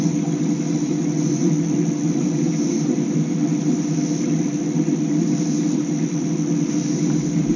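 Steady low electric hum of a bass boat's trolling motor, with a faint high buzz swelling and fading about every second and a half behind it. A deeper low rumble comes in near the end.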